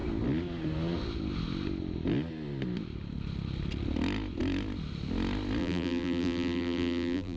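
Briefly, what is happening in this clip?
Kawasaki KX450F four-stroke single-cylinder motocross engine, heard from the rider's helmet, revving up and dropping off again and again as the throttle is worked on and off through the straights, jumps and turns.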